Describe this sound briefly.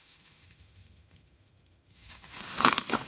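Slime being pressed and squeezed by hand, giving irregular crackling and crunching pops.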